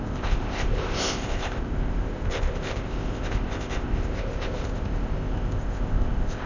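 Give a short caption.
Blue pencil scratching across illustration board in many short, quick sketching strokes, the light lead marks of a blue-line layout drawing.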